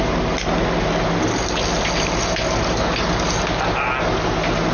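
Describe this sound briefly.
Boat engine running steadily under water rushing and splashing past the hull, the splash swelling and fading several times, with a few sharp clicks.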